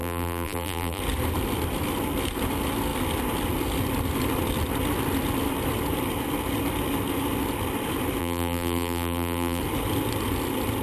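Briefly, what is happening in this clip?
Steady wind and road noise from riding a bicycle.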